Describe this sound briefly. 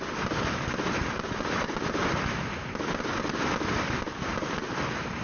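Dense barrage of aerial firework shells launching and bursting, the reports following one another almost without pause.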